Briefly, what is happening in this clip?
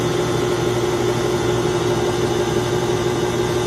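Stand mixer motor running at a steady speed, driving a pasta roller attachment as a sheet of dough passes through: an even motor hum with one constant tone over a hiss.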